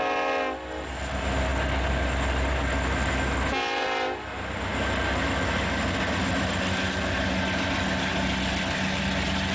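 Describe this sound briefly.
Union Pacific SD70ACe locomotive's Nathan K5LA five-chime air horn sounded in a horn show.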